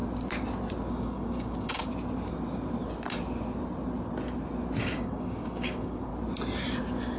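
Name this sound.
paint bottle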